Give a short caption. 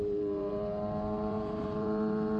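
Sport motorcycle engine heard from onboard, running at a steady speed through a long corner.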